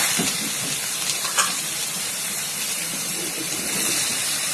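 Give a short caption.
Sautéed onion, mashed potato and shredded chicken sizzling in hot oil in a pan: a steady high sizzle, broken by a few sharp clicks of a spoon against the pan as the mixture is stirred.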